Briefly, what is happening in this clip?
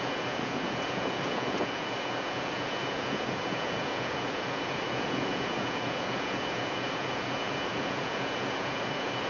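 Heavy-lift gantry machinery running: a steady mechanical din with a constant high whine throughout.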